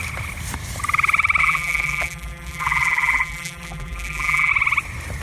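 Frogs calling at night: three pulsed, trilling calls, each under a second long, repeated about every second and a half.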